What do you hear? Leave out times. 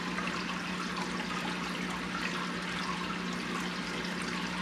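Aquarium water bubbling and trickling steadily as the tank's filter and aeration stir it, with a steady low hum underneath.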